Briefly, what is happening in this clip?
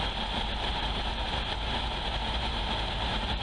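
Steady road noise and engine hum of a car driving at a constant pace, a continuous low rumble with no changes.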